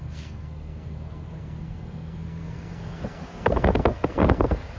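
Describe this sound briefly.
Low engine and road hum of a car climbing a mountain road, heard from inside the cabin, its pitch stepping a few times, with a few faint clicks.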